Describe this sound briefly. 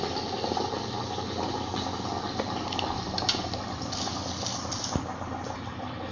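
Water heating in an electric hot-water dispenser.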